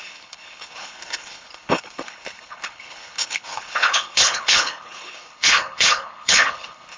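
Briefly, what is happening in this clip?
Steel parts of a tractor cultivator clanking and clinking as they are handled and fitted during a repair.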